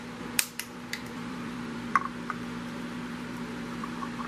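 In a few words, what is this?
metal parts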